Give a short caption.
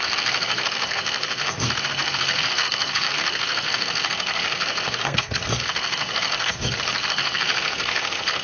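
Single-cylinder Farm Boy model engine running on denatured alcohol, with hall-sensor ignition: a fast, steady mechanical clatter from the spinning flywheels and moving parts.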